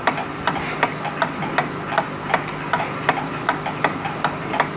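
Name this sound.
clock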